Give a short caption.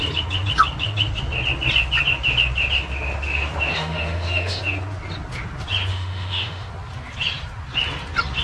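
Backyard chickens: older chicks peeping over and over in short falling calls.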